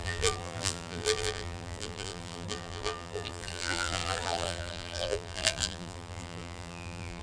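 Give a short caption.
Water poured from a plastic bottle into a metal camping pot, with light metallic clinks from the pot and its wire handle as it is taken down and hung back up.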